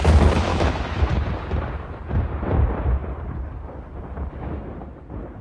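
A deep rolling rumble that starts suddenly and fades away over several seconds, swelling again about two seconds in.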